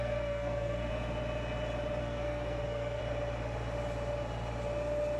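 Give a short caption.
Tümosan 8280 tractor engine running steadily under load while pulling a four-furrow reversible plough through the soil, with a steady whine over the low engine note.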